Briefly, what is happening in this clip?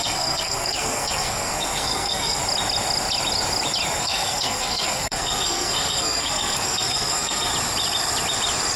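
Insects, several at once, calling: steady high-pitched trills with rows of quick chirps repeating over them, against an even background hiss.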